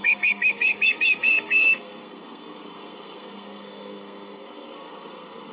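Osprey calling: a rapid series of about a dozen high, whistled chirps, around five a second, that stops about one and a half seconds in.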